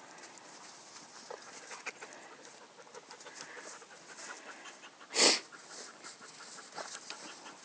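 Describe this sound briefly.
Dog plowing along on its belly through snow: snow crunching and scraping in small irregular crackles, with the dog's breathing.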